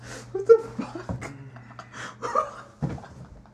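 Young men laughing in short, breathy bursts with a few brief squeaky voiced laughs, over a steady low hum.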